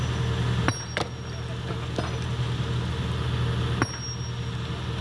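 Sumitomo hydraulic excavator's diesel engine running steadily, with four sharp metallic clanks that ring briefly, from the bucket and its linkage working against rock.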